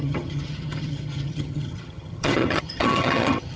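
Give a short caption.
Metal gas-stove grates being lifted off the cooktop and set down, clattering and knocking in several clusters.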